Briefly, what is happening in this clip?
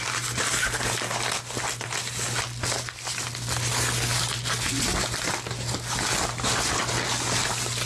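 Yellow padded mailer envelope being torn open and handled: dense, irregular crinkling, rustling and tearing of paper, with a steady low hum underneath.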